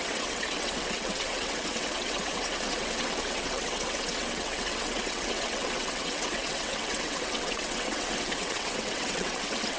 The burn beside the old water mill, part of the Croft House Museum, Dunrossness, Shetland Islands, U - The burn by the old watermill
This is the sound of the small burn that runs past the restored Watermill near the Croft House Museum. In Shetland many people at one time had access to a small watermill, where they could grind down grains using the power of the water in the vicinity. Water was diverted into the mill via a series of stone waterways, and diverted away again when not in use, in order to preserve the paddles inside. There is an old Shetland superstition which involved throwing a ball of yarn into an old watermill on Halloween in order to hear the voice of one's future husband - [taken from the Tobar an Dualchais site: On Halloween a girl would take a ball of wirsit [worsted yarn] to an old watermill and throw it down the lum [chimney]. She would wind the ball back up and as it reached the end she would ask, "Wha haad's my clew [ball of wool] end?" Then she would hear the voice of her future husband speaking.]
Shetland Islands, UK, 1 August 2013, 13:17